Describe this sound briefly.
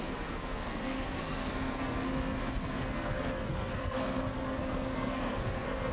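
Class 170 Turbostar diesel multiple unit 170631 running into a station and drawing to a stand, with a steady rumble from its diesel engines and wheels.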